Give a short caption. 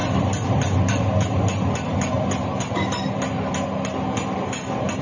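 Stick arc welding on steel.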